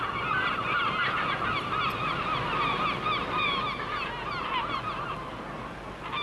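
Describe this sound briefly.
A flock of birds calling.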